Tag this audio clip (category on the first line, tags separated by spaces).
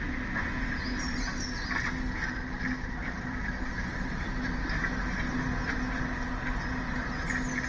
Soundscapes > Nature
raspberry-pi natural-soundscape